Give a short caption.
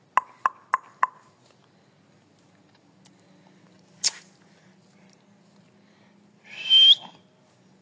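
Rose-ringed parakeet (Indian ringneck) calling.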